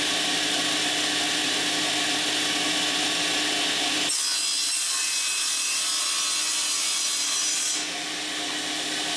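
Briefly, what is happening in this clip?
Cabinet table saw running steadily and cutting a sheet of pegboard, its motor hum under the hiss of the blade through the board.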